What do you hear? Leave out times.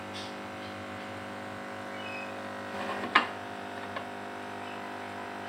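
A few sharp metal clanks and clicks of an aluminium Prestige pressure cooker's lid and pressure weight being handled and set in place.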